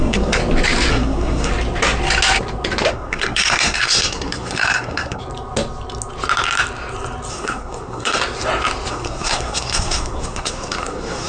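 Plastic candy wrapper crinkling and crackling in short irregular bursts as a lollipop is unwrapped, with a louder crinkle near the end.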